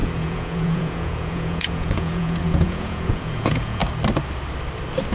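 Computer keyboard keys being pressed while editing code: a handful of scattered, irregular clicks starting about a second in.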